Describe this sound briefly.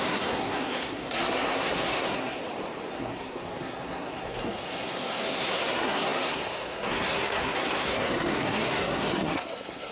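Sea surf: waves breaking and foam washing through shallow water, swelling with each wave and stepping abruptly louder or softer a few times.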